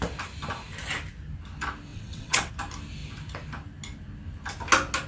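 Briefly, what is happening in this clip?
Hand ratchet clicking in short irregular runs as it is worked back and forth on bolts of an AMC 4.2 L inline-six engine, with a few sharper metallic clicks.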